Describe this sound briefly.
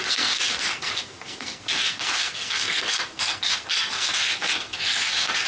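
Pens and felt-tip markers scratching across paper in short, irregular strokes, faint and continuous.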